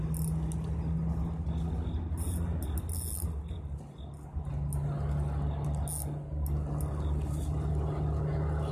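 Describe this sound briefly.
A steady low engine hum, with scattered clicks and rattles from a spinning reel and rod as a hooked catfish is played.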